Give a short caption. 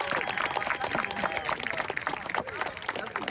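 A small crowd clapping and cheering, the claps quick and irregular with shouting voices mixed in.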